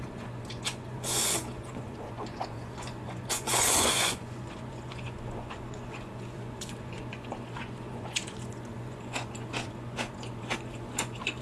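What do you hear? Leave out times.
Spicy instant ramyun being eaten.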